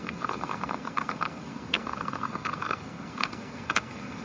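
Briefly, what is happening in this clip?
Eurasian beaver chewing.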